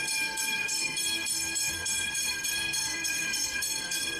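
Original level-crossing bell ringing fast and steadily, about three strokes a second, each stroke ringing on into the next: the crossing is warning of an approaching train.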